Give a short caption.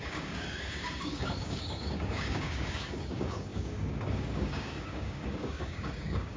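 Running noise heard from inside a 415-series electric multiple unit: a heavy low rumble of wheels on rail with clatter over the track.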